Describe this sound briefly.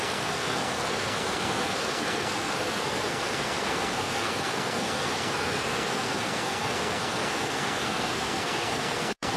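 Steady rush of a rocky forest stream.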